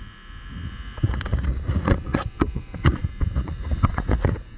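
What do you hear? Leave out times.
Steady electric buzzing hum of a small battery-powered air pump.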